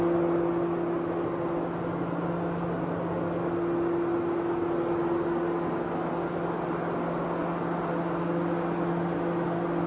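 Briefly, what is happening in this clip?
Paint booth ventilation fan running: a steady hum with a whir of moving air.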